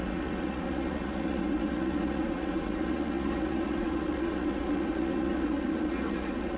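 Steady drone of a frigate's onboard machinery heard from inside the ship: a constant hum of several held pitches that does not change.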